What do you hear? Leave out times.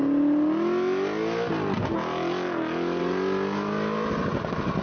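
Modified car engines accelerating hard, the engine note climbing and falling in pitch several times.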